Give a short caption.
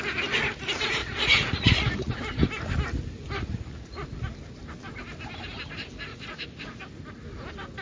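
A feeding flock of gulls and ducks calling on the water, with splashing and flapping among them.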